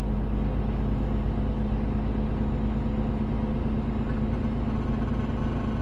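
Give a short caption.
A 480 hp truck's diesel engine running at low speed, heard from inside the cab as a steady hum.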